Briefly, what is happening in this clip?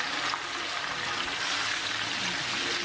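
Whole fish shallow-frying in hot oil in a nonstick frying pan: a loud, steady sizzle of bubbling oil.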